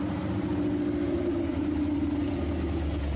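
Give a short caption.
V8 muscle car exhaust as a 1969 Camaro Z28 pulls away and drives along the street.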